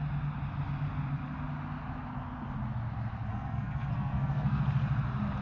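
Steady low engine hum under a constant rushing noise.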